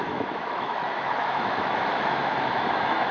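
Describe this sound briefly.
Express passenger train's coaches rushing past at speed, wheels clattering over the rail joints in a steady clickety-clack.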